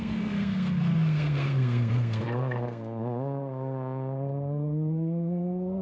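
Rally car engine running hard toward and through a corner. The engine note drops and wobbles as the car brakes and shifts down, with tyres scrabbling through loose dirt on the inside verge. The pitch then rises steadily as the car accelerates away.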